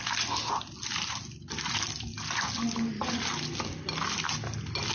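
Hands squeezing and turning raw chicken pieces coated in garlic paste, salt and black pepper: wet squelching and slapping in an irregular run of short smacks.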